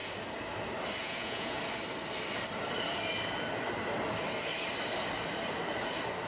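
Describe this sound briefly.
Electric commuter train, a JR East E531 series, running along curved track, its wheels squealing high-pitched on and off over the steady rumble of the cars.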